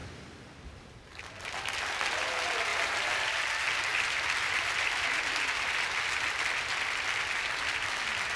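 Large audience applauding in a big hall: the clapping breaks out about a second in and then holds steady as a dense, sustained ovation.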